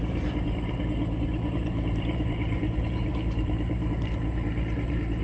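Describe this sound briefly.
Small long-shaft outboard motor on a wooden boat running under way with a steady, even hum.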